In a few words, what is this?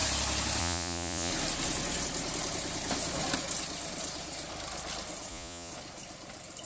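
diesel locomotive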